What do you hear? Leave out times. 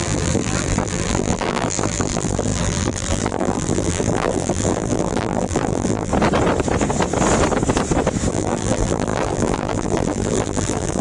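Wind buffeting the microphone over the steady low hum of a boat's engine.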